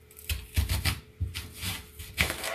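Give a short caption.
Chef's knife slicing a red onion into thick rounds on a plastic cutting board: an uneven series of cuts.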